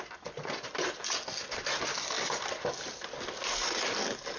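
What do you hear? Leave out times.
Pokémon TCG collection boxes being torn open and unpacked by hand: irregular tearing, crinkling and rustling of cardboard and wrapping.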